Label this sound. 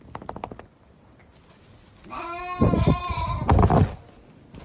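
lamb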